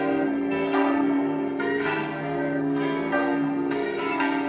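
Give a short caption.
The seven smaller bells of an eight-bell De Poli peal, tuned from D to C, swinging in full peal (a distesa) with flying clappers: a continuous stream of overlapping strikes over ringing tones, with no pause.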